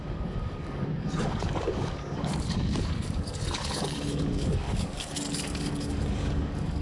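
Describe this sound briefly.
Close handling noise as an angler lands and holds a smallmouth bass.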